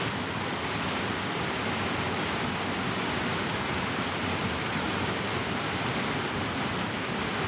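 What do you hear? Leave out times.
Fast creek rushing and splashing over boulders in a narrow rock gorge: a loud, steady rush of whitewater.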